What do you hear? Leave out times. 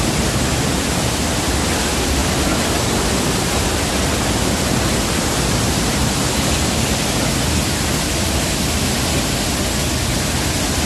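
Waterfall: a steady, loud rush of falling water, even and unbroken throughout.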